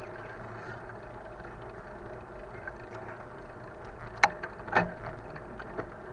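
Bicycle rolling along a paved path: a steady hum of riding noise, with three sharp clicks or knocks around the middle.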